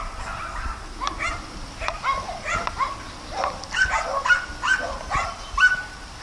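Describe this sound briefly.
Dogs barking over and over in quick runs of short, sharp barks.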